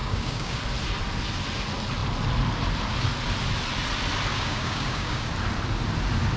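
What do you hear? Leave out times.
Storm wind gusting against the microphone in a steady buffeting rumble.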